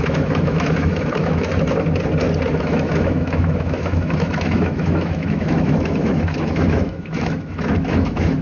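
Single-shaft plastic shredder running: a steady motor hum under a dense crackle and clatter of plastic being chewed by the toothed rotor. About three-quarters of the way through, the crackle thins to scattered cracks and the sound gets quieter.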